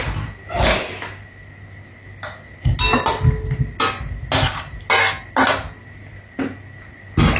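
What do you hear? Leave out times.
Metal spoon and the stainless-steel steamer basket of a Moulinex Cookeo clinking, scraping and knocking against each other and a glass bowl as cooked potato and carrot chunks are scooped out. The clinks and knocks come in irregular runs with short pauses between them.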